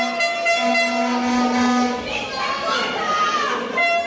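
A spectator's horn blown in long steady notes: one ends just after the start and another follows from about a second in to two seconds in. Crowd voices shout and call throughout.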